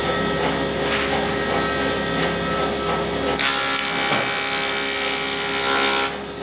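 Wood planer running with a steady hum. A board passes through the cutter head for nearly three seconds from about halfway in, and the cutting adds a louder, hissing noise. The sound then falls back to the machine running empty.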